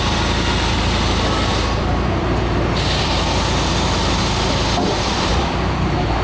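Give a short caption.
A backhoe loader's diesel engine running steadily while the backhoe arm and bucket are worked.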